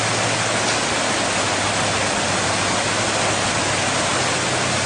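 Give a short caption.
Loud, steady rushing of a swollen river.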